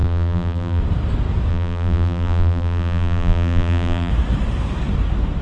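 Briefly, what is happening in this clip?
Wind buffeting the microphone as a steady low rumble, over outdoor street noise.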